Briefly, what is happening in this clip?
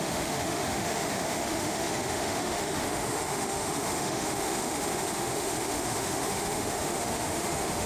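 Jordan River rushing through white-water rapids at high flow.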